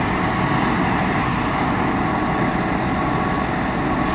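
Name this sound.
fire truck siren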